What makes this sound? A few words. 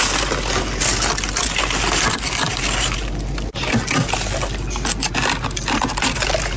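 freezer frost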